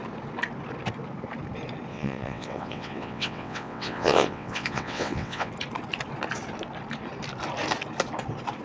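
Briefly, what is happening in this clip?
Two people eating watered rice (pakhala bhata) by hand: wet rice being mixed and scooped with fingers, chewing, and many small clicks, with a few louder short bursts spread through.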